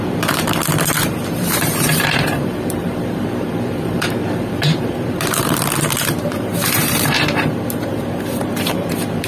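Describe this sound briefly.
An oracle card deck shuffled by hand.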